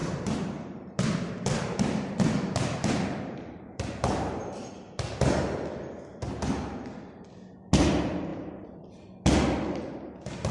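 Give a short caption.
Gloved punches landing on a heavy punching bag: quick combinations of two to four thuds with short pauses between them, each hit echoing off the bare concrete walls. Two single hard hits.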